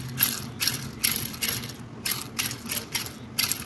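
A Chinese-made double-row sealed bearing turned by hand in short strokes, giving a rough, gritty rattle about two to three times a second. The roughness comes from its pitted rolling elements after only about 60 km of use.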